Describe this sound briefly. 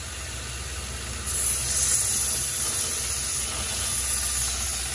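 Belt grinder running with a steady motor hum while the bit of a double-bit axe is pressed to the belt to sharpen it: a harsh grinding hiss in three long passes, with two short breaks where the steel is lifted off the belt.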